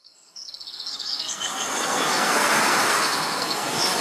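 Waves washing onto a sandy beach, fading in and building to a steady surge, with small birds' rapid high trills and short chirps repeating above it.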